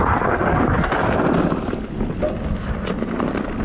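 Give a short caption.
Mountain bike rolling fast down a rocky dirt trail: a steady rush of tyre noise with the bike knocking and rattling over rocks and roots.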